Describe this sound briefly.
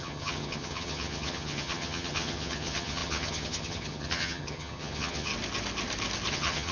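Metal balloon whisk beating pancake batter in a plastic bowl: a rapid, steady clicking of the wires against the bowl with a wet sloshing, as flour, eggs and milk are mixed into a smooth, lump-free batter.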